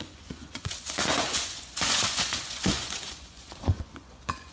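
Footsteps crunching through dry fallen leaves and twigs, in uneven bursts with a few sharper snaps.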